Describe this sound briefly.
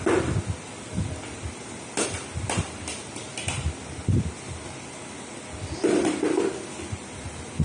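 Small plastic balls thrown across a room, landing and bouncing on a tiled floor and knocking against a plastic wastebasket: a series of sharp knocks and short rattles at irregular intervals.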